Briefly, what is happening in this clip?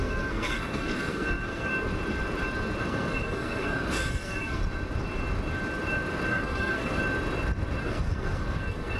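Freight train of tank cars and covered hoppers rolling past at a grade crossing: a steady rumble and clatter of steel wheels on rail, with a few sharp clacks early on. A steady high ringing tone sounds throughout.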